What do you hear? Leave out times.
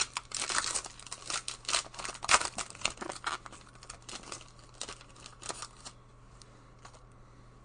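2020 Panini Donruss football card pack's foil wrapper being torn open and crinkled by hand.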